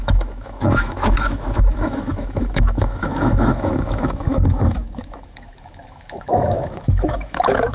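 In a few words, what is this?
speargun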